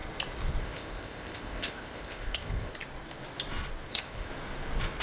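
Close-miked chewing of grilled skewer meat, with soft irregular wet clicks and smacks of the mouth.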